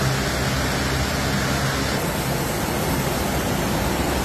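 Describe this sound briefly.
Jute mill machinery running: flyer spinning frames and yarn winding machines making a loud, steady mechanical din.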